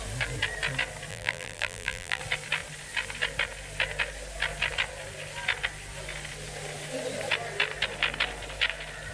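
Scattered, irregular hand claps from a live audience, coming in loose clusters, over a low crowd murmur and a steady electrical hum from an old recording.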